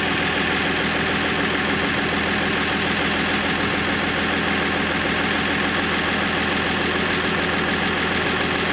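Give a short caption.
International Harvester 1086 tractor's turbocharged six-cylinder diesel running.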